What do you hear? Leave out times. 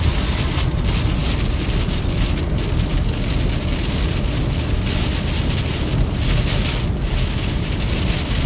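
Rain on a car's windscreen and the hiss of tyres on the wet road, over a steady low rumble, heard inside the moving car's cabin.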